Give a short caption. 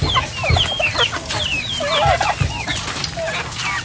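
A flock of chickens clucking busily, many short overlapping calls with no pause, as the birds crowd around at feeding time.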